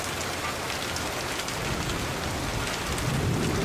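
Steady rain falling, with a low rumble of thunder building about three seconds in.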